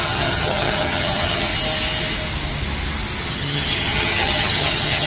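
Steady background hiss and rumble of an industrial site, with a few faint steady hums; the high hiss drops away briefly in the middle and then returns.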